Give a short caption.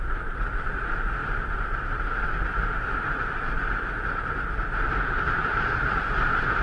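Steady rush of wind and tyre noise on a moving bicycle, with wind buffeting the camera microphone.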